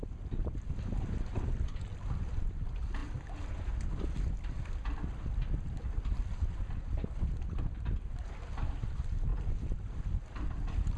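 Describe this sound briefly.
Wind buffeting the microphone in a steady low rumble.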